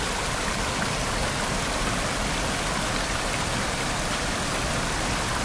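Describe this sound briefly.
Water making a steady, even hiss, unbroken throughout.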